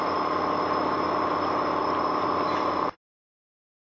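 Automatic hydraulic laminating machine running: a steady mechanical hum with a thin high whine over it, which cuts off abruptly about three seconds in.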